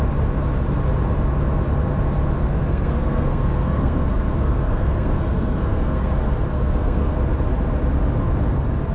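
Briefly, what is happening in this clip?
The 7.3-litre turbo-diesel V8 of a 2000 Ford F-350 Super Duty dually pickup running steadily at highway cruising speed, heard from inside the cab along with tyre and road noise.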